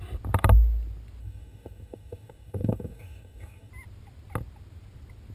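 Newborn Pembroke Welsh corgi puppies squeaking and whimpering a few times, short and high, about three seconds in, over a low rumble of shuffling on the towel. A loud thump comes about half a second in, and there are a few soft knocks later.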